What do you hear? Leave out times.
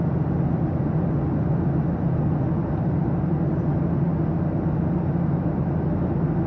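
Cabin noise of a Boeing 737-800 in flight beside the wing: a steady rush of air and the drone of its CFM56-7B turbofan engines.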